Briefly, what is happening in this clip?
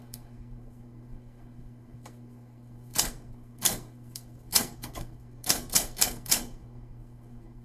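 Royal Award Series 1200 electric typewriter (model SP-8500) with its motor humming steadily.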